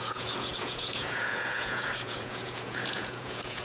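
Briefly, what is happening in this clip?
Kitchen knife cutting up a raw whole chicken on a plastic cutting board: faint rubbing and scraping of blade, skin and meat in short spells, with a few light clicks.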